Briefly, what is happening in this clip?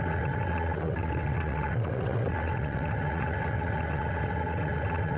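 Royal Enfield Interceptor 650's parallel-twin engine running steadily while riding, heard close up from the handlebars, with a few brief dips in its drone.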